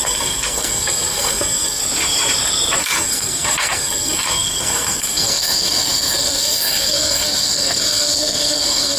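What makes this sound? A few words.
insects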